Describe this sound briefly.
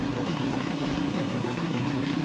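Motorcycle engine running under load on a steep climb, its pitch rising slowly.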